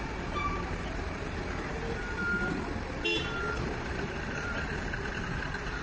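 Steady low rumble of a loaded Tata SE1613 tipper truck's diesel engine as it drives off, with one short horn toot about three seconds in.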